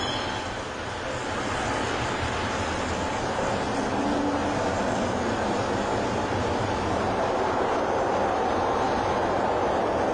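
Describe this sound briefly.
The Tünel underground funicular car riding through its tunnel, a steady rumbling run noise.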